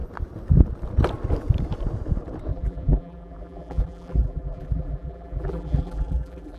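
Wind buffeting an action camera's microphone while riding an E100 Eagle 500 W electric scooter, with repeated thumps and rattles as it goes over bumps in the ground; the loudest knock comes about a second in. A faint steady electric motor whine appears near the end.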